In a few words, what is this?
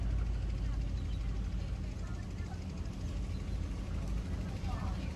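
boat engine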